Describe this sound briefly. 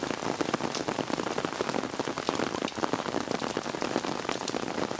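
Steady rain falling on dense garden foliage and drumming on an umbrella held overhead: a dense, even spatter of drops that does not let up.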